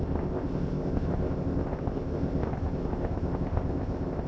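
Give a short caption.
Steady wind rush on the microphone of a scooter ridden at highway speed, with the scooter's running and road noise underneath.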